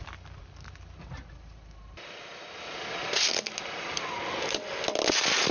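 A car tyre rolls onto a plastic jar of gel beads and crushes it: a rising crunch from about three seconds in, a loud crack, then a run of sharp cracks and pops as the jar splits. Before that, a low steady hum that cuts off after about two seconds.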